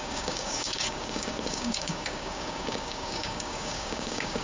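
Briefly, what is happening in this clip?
Scattered small clicks and light rattles of a monitor's power supply circuit board being pushed and wiggled by hand against its sheet-metal chassis, the board stuck in place.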